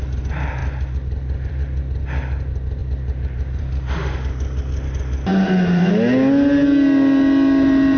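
Snowmobile engine running at low revs with a steady low drone. About five and a half seconds in it revs up sharply, rising in pitch and holding a high, steady note as the sled accelerates through deep powder snow, then drops away at the very end.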